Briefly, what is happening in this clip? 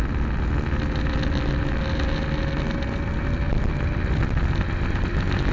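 Steady rumble of wind and road noise from a moving vehicle, picked up by a camera mounted on it. A faint whine rises in pitch now and then, several times over the stretch.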